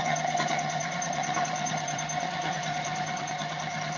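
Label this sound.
sewing machine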